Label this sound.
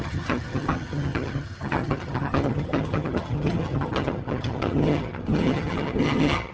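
knocking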